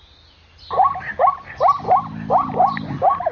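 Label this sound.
zebra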